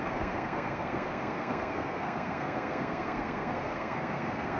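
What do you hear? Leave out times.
A fast mountain river rushing over rocks in shallow rapids.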